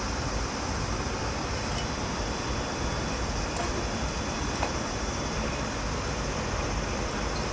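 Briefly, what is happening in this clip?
Steady low rumble of kitchen room noise.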